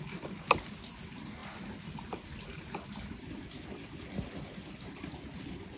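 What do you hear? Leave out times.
Steady trickle of running water.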